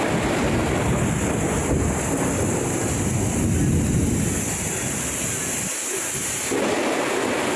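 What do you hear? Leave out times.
Heavy rain pouring steadily.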